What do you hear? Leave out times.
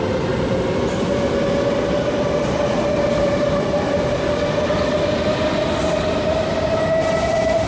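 Kawasaki C751B electric multiple unit running through the station without stopping, over a steady rumble of wheels on rail. Its traction motors give a whine that rises steadily in pitch as the train gathers speed.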